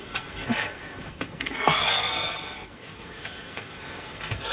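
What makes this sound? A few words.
breathing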